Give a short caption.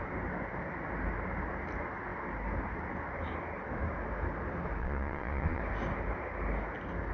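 Steady rushing background noise, even in level, with a few faint ticks scattered through it.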